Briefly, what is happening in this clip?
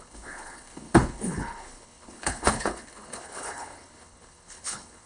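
Metal Rotax 503 engine parts clanking and knocking as they are handled and taken apart on a workbench. The clatter comes in separate bursts.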